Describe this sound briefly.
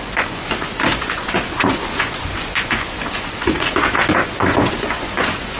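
Hands pulling old potting medium off an orchid's root ball, the bark and compost crackling and rustling as it crumbles and drops onto a wooden table.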